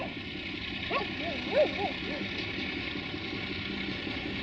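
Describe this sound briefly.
Sulzer-engined LDE2100 (060-DA) diesel-electric freight locomotive approaching, its engine hum growing steadily louder.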